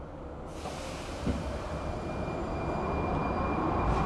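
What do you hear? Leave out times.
Prague metro line B train pulling away from a station, heard from inside the carriage: the rumble of wheels and running gear grows steadily louder as it gathers speed.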